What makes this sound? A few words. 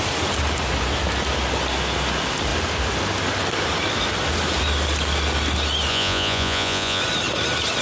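RC truck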